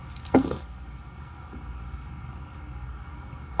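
A single sharp knock, as of a tool or clamp set against a workbench, about half a second in, and a lighter click near the end, over a steady low hum.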